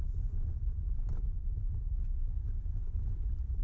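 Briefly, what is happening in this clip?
Steady low rumble of a vehicle driving slowly over a gravel dirt road, with a few faint clicks and rattles.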